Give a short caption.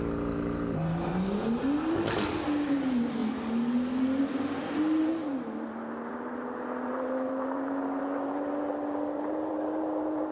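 BMW M2 exhaust inside a road tunnel under hard acceleration: the engine note climbs and drops back at each upshift, several times through the gears.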